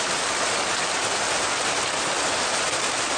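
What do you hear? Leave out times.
Steady rain falling, an even hiss with scattered individual drop ticks.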